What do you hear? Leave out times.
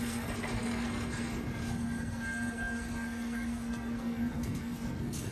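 Double-stack intermodal container cars of a CN freight train rolling past at a level crossing: a steady, loud rumble of wheels on rail, with a steady low hum running through it.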